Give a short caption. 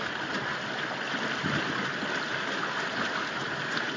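Steady rush of water along the hull and in the wake of a Django 7.5 sailboat sailing along, a continuous hiss with no engine note.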